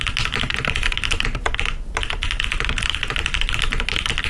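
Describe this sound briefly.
Continuous fast typing on a Geon Works Frog TKL custom mechanical keyboard with lubed Gateron Ink Black linear switches on an FR4 half plate, GMK keycaps and no sound damping: a dense run of key clacks that breaks off briefly a few times.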